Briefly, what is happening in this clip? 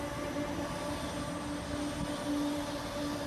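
Steady machine hum: a constant low drone over a rumble, with no change in pitch.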